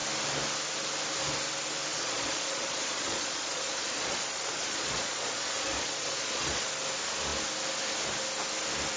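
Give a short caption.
Pressure washer spraying a high-pressure water jet onto a wet rug to rinse it.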